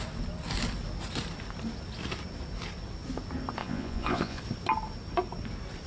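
A hand hoe scraping and chopping into dry soil in a few soft strokes, then bamboo sticks clacking and knocking together as they are handled and dropped. The loudest knock comes about five seconds in.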